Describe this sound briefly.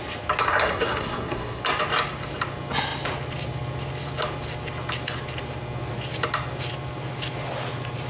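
Small metal clicks and taps in short clusters as a gloved hand works the servo covers on a Ford 5R55S/5R55W transmission case, over a steady low hum.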